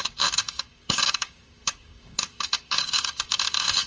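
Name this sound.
welder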